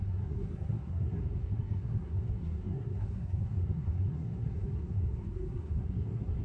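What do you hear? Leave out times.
Steady low rumble of a jet airliner's engines with a constant hum, heard from inside the cabin as the aircraft taxis.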